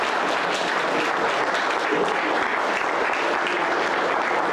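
Dense, steady applause from an audience clapping.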